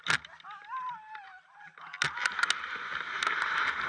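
A brief wavering high-pitched call, then about two seconds in a sharp knock as the dog sled sets off, followed by the steady hiss and clatter of the sled's runners sliding over snow.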